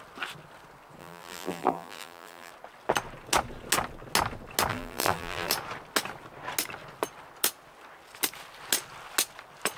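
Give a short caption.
Claw hammer tapping the CV joint of a 1988 Porsche 944 Turbo drive axle, knocking it off the splined shaft.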